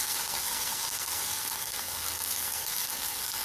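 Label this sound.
hiss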